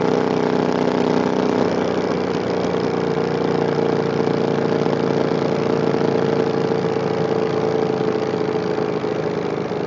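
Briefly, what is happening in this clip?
Triumph Bonneville Scrambler 900's 900cc parallel-twin engine with an aftermarket "VW pipes" exhaust, running at low, fairly steady revs.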